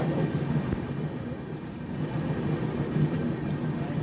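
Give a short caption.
Passenger train running at speed, heard from an open coach door: a steady loud rumble of wheels on the rails.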